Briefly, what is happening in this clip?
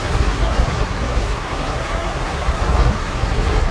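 Ocean surf on a sandy beach, a steady wash of breaking waves with strong wind buffeting the microphone in gusty low rumbles.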